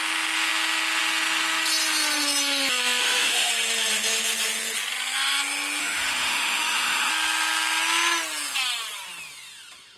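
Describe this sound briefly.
Dremel rotary tool with a small cut-off disc cutting through the plastic of a model wagon's bolster. The motor whine sags in pitch several times as the disc bites into the plastic and picks up again as it eases off, with a gritty cutting hiss over it. The disc partly melts the plastic as it cuts.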